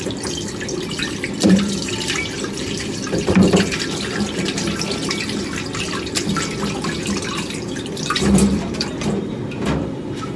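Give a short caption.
Water running from a kitchen tap into a sink, with about five sharp knocks and clunks from things being handled in it.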